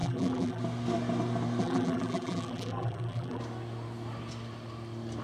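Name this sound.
diesel locomotive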